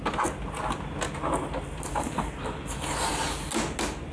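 Plastic parts of a Daikin MC55UVM6 air purifier being handled as its panel and filter are taken out: a string of light clicks and knocks, with a short scraping hiss followed by the loudest knock a little before three and a half seconds in.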